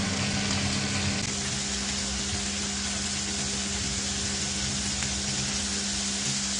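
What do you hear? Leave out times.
Head-on prawns sizzling in oil in a frying pan, a steady frying hiss over a low steady hum.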